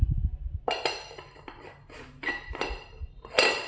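Porcelain bowl clinking against the porcelain plate it sits upside-down on as it is handled, several separate ringing clinks with the loudest near the end, after a few dull knocks at the start.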